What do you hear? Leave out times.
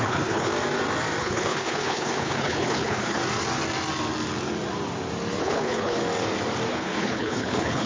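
Several dirt-track stock cars racing around the oval, their engines running hard. The pitch rises and falls as cars come by.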